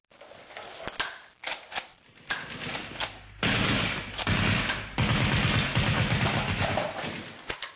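Machine-gun fire: scattered single shots at first, then a dense rapid stream of rounds for several seconds. Near the end a high whistle starts and falls steadily in pitch.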